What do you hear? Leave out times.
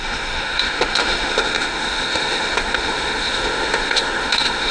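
Skateboard wheels rolling on concrete and asphalt, with a string of sharp clacks from the board popping and landing.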